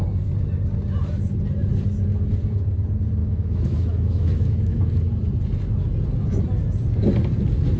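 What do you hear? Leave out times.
Bus engine and drivetrain heard from inside the passenger cabin: a steady low drone as the bus drives along, with road noise.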